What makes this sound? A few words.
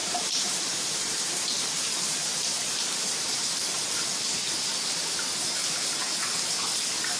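shower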